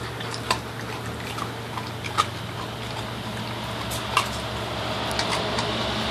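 German Shepherd chewing a raw chicken drumstick: scattered sharp clicks and crunches of teeth on meat and bone, three of them louder and spread out.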